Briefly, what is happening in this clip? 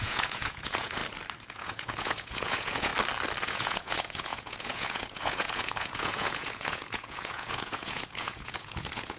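Clear plastic packaging crinkling and crackling continuously as it is handled and unwrapped by hand.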